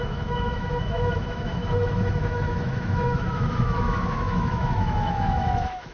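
A steady, droning held tone over a low rumble; about halfway through, one pitch begins sliding slowly downward, and the sound cuts off abruptly at the end.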